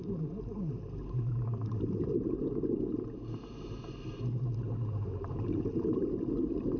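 Scuba diver breathing through a regulator, heard underwater: a hissing inhale about three and a half seconds in, between low, rumbling exhales of bubbles.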